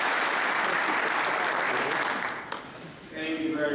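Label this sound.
applause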